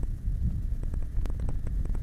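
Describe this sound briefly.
Uneven low rumble of wind buffeting an action camera's microphone outdoors.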